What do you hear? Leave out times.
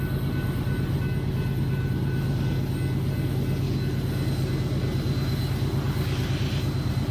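Union Pacific diesel locomotives heading a coal train blow their air horn at a grade crossing in the crossing pattern: long, long, short, long. The last blast is held as the engines pass. Under the horn the steady rumble of the diesel engines runs throughout.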